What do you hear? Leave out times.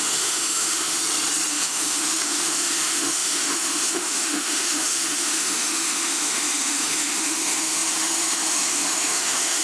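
0-6-0 coal-burning steam locomotive venting steam.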